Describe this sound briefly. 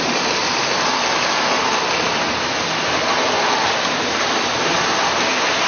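Lionel electric model trains running on three-rail tinplate track, giving a steady, even whirring rush of motors and wheels as the red-and-silver Santa Fe diesel passenger train pulls slowly away.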